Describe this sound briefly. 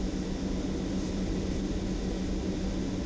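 Boeing 737-800's CFM56-7B turbofan engines running steadily at takeoff thrust during the takeoff roll, heard from inside the cabin beside the engine. It is a loud, even rush with a constant low hum beneath it.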